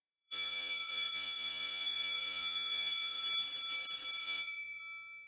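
Electric bell ringing steadily for about four seconds, starting abruptly, then stopping and its ring dying away over about a second.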